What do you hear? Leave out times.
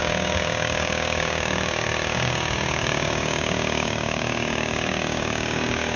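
Engine of a custom-built burnout machine running continuously at an even, unchanging pitch during a burnout, with thick tire smoke.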